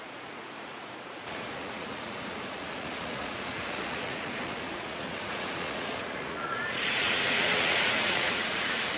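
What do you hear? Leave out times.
A river in flood rushing past: a steady roar of fast water with wind noise on the microphone.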